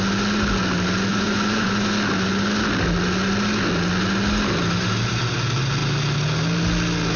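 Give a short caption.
Wood chipper working, driven by a tractor engine.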